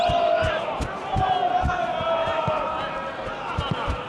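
A football being played on a grass pitch: a run of dull thuds from the ball being touched and kicked, the sharpest about two seconds in and just before the end, under long distant shouts from players and crowd.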